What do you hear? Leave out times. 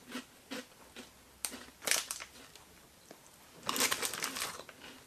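Wurzener corn-peanut flips being bitten and chewed, a string of short crunches.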